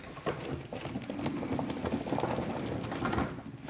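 Quick irregular knocks, clicks and rubbing of plastic parts as an irrigation valve manifold with its solenoid valves is handled and turned on a table, starting about half a second in.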